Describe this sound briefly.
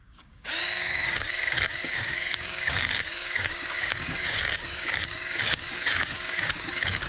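Electric fish scaler running with a steady motor whine, its spinning head rasping over the scales of a large sheepshead with rapid ticking.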